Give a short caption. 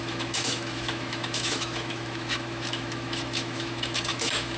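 Two-week-old kittens scrambling and wrestling in a towel-lined cardboard box: irregular light clicks and scratches from their claws and paws, in scattered clusters over a steady low hum.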